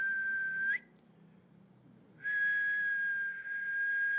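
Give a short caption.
A person whistling three long, steady notes at the same high pitch, the first shorter than the other two, each ending with a quick upward flick. The whistling is used as sound healing to balance the body.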